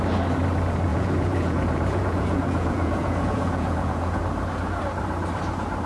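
Steady low mechanical hum, like an engine or motor running at idle.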